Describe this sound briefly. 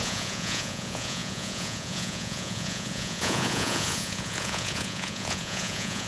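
Chicken and potato pieces frying in a nonstick pan, a steady sizzle with small clicks and scrapes of a wooden spatula stirring.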